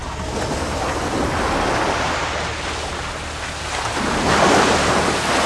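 Sea waves washing in and out, swelling twice, over a steady low hum.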